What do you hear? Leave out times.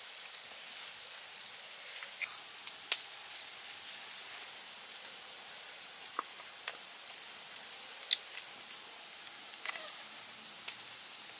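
A faint steady hiss with scattered sharp clicks and taps as small seasoning jars and utensils are handled over diced raw pork in a plastic tub.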